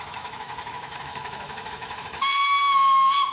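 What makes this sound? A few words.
steam whistle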